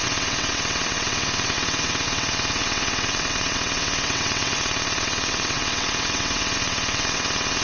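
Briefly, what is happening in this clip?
Loud, steady static hiss that never changes, strongest in the high treble.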